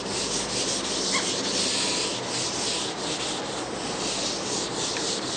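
Whiteboard eraser rubbing across a whiteboard, wiping off marker writing in quick repeated strokes.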